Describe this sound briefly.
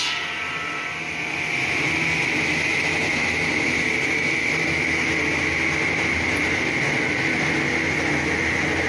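Large belt-driven circular saw cutting extruded PVC pipe: a whine rising in pitch as the blade goes into the pipe.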